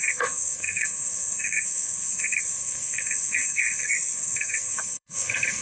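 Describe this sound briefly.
A series of sharp chops of a blade into bamboo stems.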